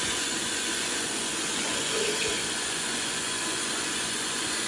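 Hot water pouring steadily into a coffee cup, a continuous even splashing.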